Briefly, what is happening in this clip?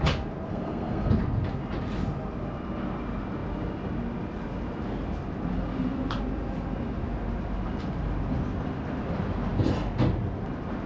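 Metal clanks and knocks of a lorry trailer's rear door locking bars being released and the doors swung open, over the steady rumble of idling diesel lorries.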